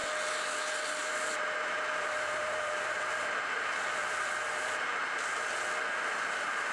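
Benchtop belt and disc sander running with a pine workpiece pressed against the abrasive: a steady hiss of sanding, with a faint steady tone that stops about four and a half seconds in.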